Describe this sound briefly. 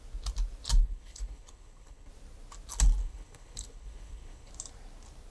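Hands handling and stacking foil-wrapped 2017 Donruss Optic baseball card packs: crinkling and rustling of the wrappers on and off, with light clicks and taps on the table.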